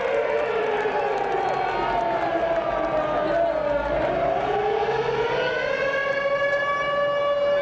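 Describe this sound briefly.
Air-raid siren played over a concert PA as the band's walk-on intro.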